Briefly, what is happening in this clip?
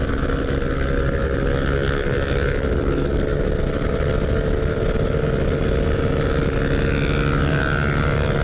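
Honda Vario scooter's single-cylinder engine running at sustained high speed, its pitch mostly steady but easing off and picking up again a few times, under a constant rush of wind noise.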